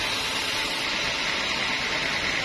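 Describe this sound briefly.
Band sawmill running steadily as its blade saws through a teak log: a continuous mechanical hiss over a low hum.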